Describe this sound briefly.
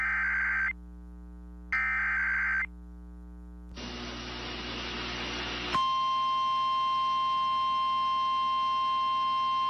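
Emergency Alert System SAME header.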